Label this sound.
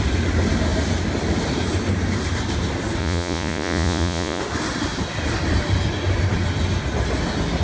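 freight train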